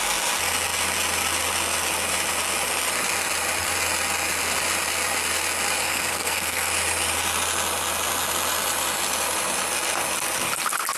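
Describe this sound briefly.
A few scattered metal clicks and taps.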